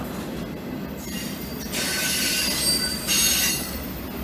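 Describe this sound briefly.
Freight cars rolling across a steel girder bridge, a steady low rumble with their wheels squealing high-pitched in four bursts.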